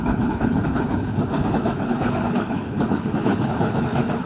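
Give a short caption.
A CN double-stack container freight train rolling steadily past: the continuous noise of its steel wheels on the rails.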